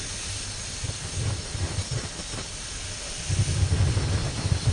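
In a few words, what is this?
angle grinder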